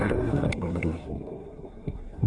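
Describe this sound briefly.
Scuba regulator exhaust bubbles from the camera wearer's own breathing, heard through a head-mounted GoPro's underwater housing.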